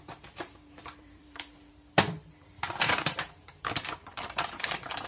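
Plastic bag of marinating pork chops being handled: scattered crinkling clicks, a single thump a little over one and a half seconds in, then denser crinkling and rustling of the plastic.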